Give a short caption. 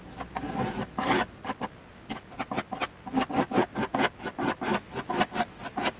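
Metal putty knife spreading and scraping wood filler into cracks in painted wood: a run of short, uneven scraping and rubbing strokes, with a few longer smears of the blade.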